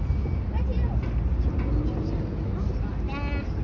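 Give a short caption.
Outdoor crowd ambience.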